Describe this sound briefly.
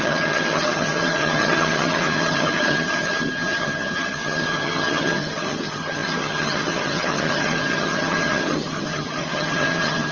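Kaman K-MAX helicopter running on the ground with its intermeshing rotors turning: a steady turbine whine over a rushing noise.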